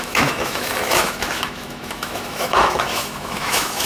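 A cardboard pizza box being torn open and a shrink-wrapped frozen pizza slid out of it. Rustling and several sharp crackles of card and plastic, the loudest nearly three seconds in.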